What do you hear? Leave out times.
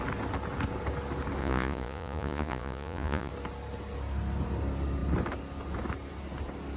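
Fountain powerboat underway: its engine drones steadily at speed under wind and rushing water, with scattered knocks through the roar.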